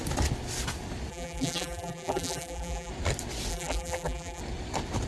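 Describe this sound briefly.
A cardboard shipping box being worked open by hand: scattered small clicks, taps and scrapes, with a few louder rubbing, scraping bursts.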